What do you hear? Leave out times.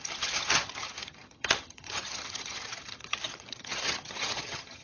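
Clear plastic bag crinkling and rustling as plastic model-kit sprues are handled and drawn out of it.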